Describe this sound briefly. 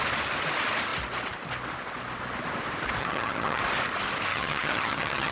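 Steady wind noise rushing over the microphone of a Yamaha Mio scooter riding at speed, with road noise beneath it, swelling and easing a few times.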